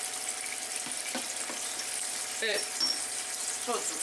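Small onions sizzling steadily in a frying pan in oil and balsamic glaze, with a few light clicks of a wooden spatula stirring them against the pan.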